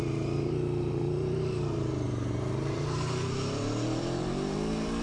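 Aprilia Tuono V4 Factory's 1100 cc V4 engine accelerating hard. The revs sag briefly, then climb steadily to a sharp drop at an upshift near the end.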